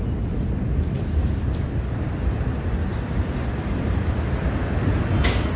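Low, steady rumbling noise heavy in the bass, picked up by a phone microphone in the aftermath of a large explosion, as the smoke cloud billows up. A short sharp click cuts through about five seconds in, with fainter ones about one and three seconds in.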